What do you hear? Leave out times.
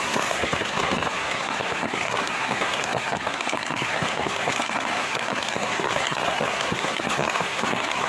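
Heavy rain falling steadily, with a dense patter of individual drops striking nearby surfaces.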